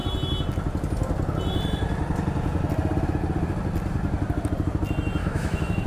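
Yamaha R15 V3's single-cylinder engine running at idle and low revs through a super loud exhaust, a fast, even rumble of firing pulses while barely moving. Short high horn beeps sound at the start, about two seconds in, and again near the end.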